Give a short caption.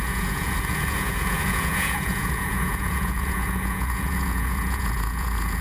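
Tuned Toyota Supra MKIV 3.0-litre straight-six with a big single Turbonetics T76 turbo, pulling hard with the revs climbing.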